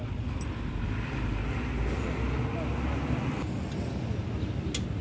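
Steady low rumble of a motor vehicle engine running, with a couple of sharp metallic clicks from a wrench working on the clamp of a truck leaf-spring pack, one about half a second in and one near the end.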